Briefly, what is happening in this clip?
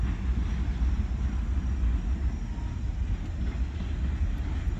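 Freight train rolling past, a steady low rumble of wheels on rail.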